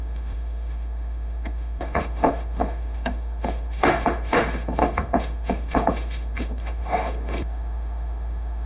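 Wooden spoon knocking and scraping against a ceramic bowl while stirring a crab stick and mayonnaise mixture: a run of irregular clacks that starts about one and a half seconds in, is loudest around the middle, and stops a little before the end.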